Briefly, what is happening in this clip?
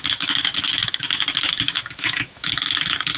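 Typing on a custom mechanical keyboard with a carbon steel case and vintage black switches.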